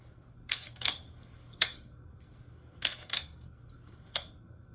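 Glock 34 Gen 3 pistol being worked by hand while unloaded: its slide and trigger give about six sharp metallic clicks, some in close pairs, with the last one weaker.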